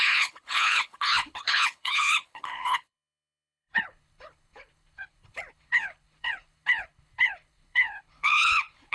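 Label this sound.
monkey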